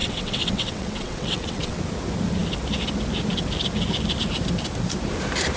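A fine paintbrush tip dabbing and stippling on watercolour paper: faint, quick light taps in short irregular clusters.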